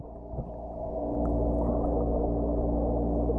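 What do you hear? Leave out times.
Muffled underwater pool sound from a submerged action camera.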